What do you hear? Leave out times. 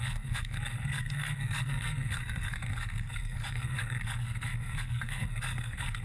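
Mountain bike descending a rough trail, heard on a bike- or helmet-mounted camera: a steady low rush of wind on the microphone with the constant fine rattle of the bike.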